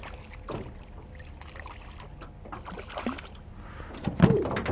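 A hooked crappie splashing and thrashing at the surface beside a jon boat as it is reeled in, with light clicks and knocks, and a louder thump and splash about four seconds in.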